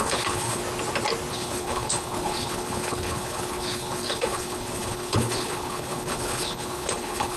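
Irregular metal clicks and taps as a drill-press vise and a metal bracket are shifted and lined up under the drill bit, over a faint steady hum.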